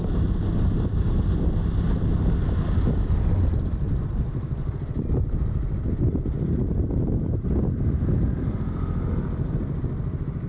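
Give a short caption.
Motorbike engine running steadily while riding along a road, with rumbling wind and road noise.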